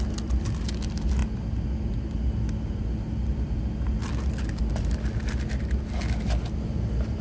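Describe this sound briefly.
Clear plastic disc sleeves crinkling and card rustling as discs and a booklet are handled, in scattered short bursts over a steady low hum.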